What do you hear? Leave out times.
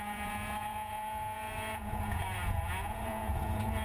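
Honda Civic race car's engine heard from inside the cabin at full throttle on track.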